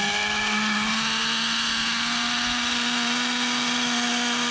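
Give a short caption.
Zipline trolley pulleys running fast along the steel cable.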